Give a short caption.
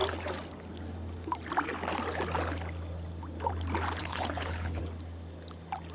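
Kayak paddle strokes in calm water.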